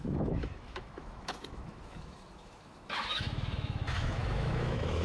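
A Revolt Volta RS7 scooter's 125cc GY6 single-cylinder engine starts suddenly about three seconds in, after a brief noise near the start, then runs with a steady low beat as the scooter pulls away. The rider reckons the fuel feed is unsteady and that the carburettor float probably needs replacing.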